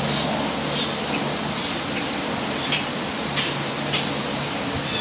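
Outdoor ambience: a steady hiss with a low hum, and faint short chirps of small birds every second or so, with a quick run of them near the end.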